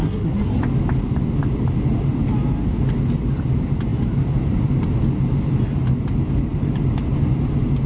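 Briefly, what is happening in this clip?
Steady cabin drone of an Airbus A321 in flight, heard from a window seat: engine and airflow noise with a steady low hum underneath.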